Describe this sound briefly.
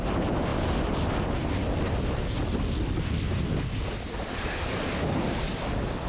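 Strong wind buffeting a board-mounted camera microphone, over the rush and slap of water under a windsurf board moving fast through choppy sea.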